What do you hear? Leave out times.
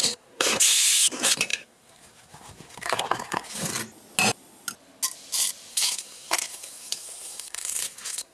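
Hand food preparation in a kitchen: water handling, rubbing and scraping with scattered knocks.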